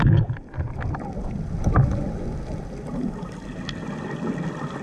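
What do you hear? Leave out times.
Muffled underwater sound picked up through a diving camera's housing.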